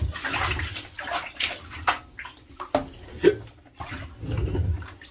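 Water sloshing and splashing in a bathtub as a soaking blanket is stirred and pressed by hand, in irregular swishes with a few sharper splashes.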